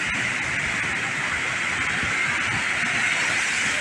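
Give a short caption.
Ocean surf breaking and washing up the beach: a steady rushing hiss.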